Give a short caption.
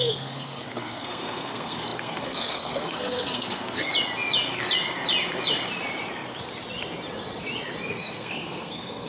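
Spring woodland birdsong: many small songbirds chirping and trilling throughout.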